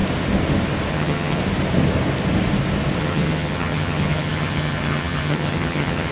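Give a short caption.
Heavy downpour hissing steadily.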